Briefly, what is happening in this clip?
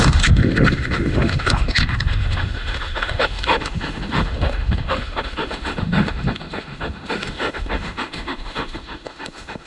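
Australian kelpie sheepdog panting hard right at a collar-mounted action camera as she runs, with knocks and rubbing of the camera mount.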